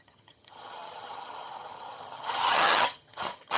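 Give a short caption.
A few short scraping, rubbing sounds.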